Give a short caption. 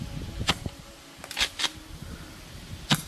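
Golden Eagle 8877RW gas airsoft pump shotgun (a Remington 870 replica) shooting.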